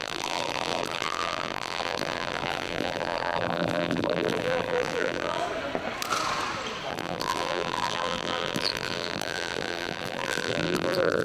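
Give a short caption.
Reverberant indoor sports-hall din: many voices talking indistinctly, with scattered sharp pops of pickleball paddles striking plastic balls on the surrounding courts.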